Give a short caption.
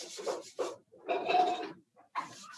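Rustling and rubbing noise close to the microphone, in short, irregular scratchy strokes, like hands handling paper or objects at a desk.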